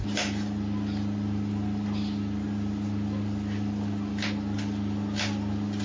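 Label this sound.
knife chopping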